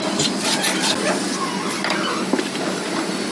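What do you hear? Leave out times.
Small steel trowel scraping and tapping on cement render as a column moulding is shaped, heard as scattered short clicks and scrapes over a faint steady hum.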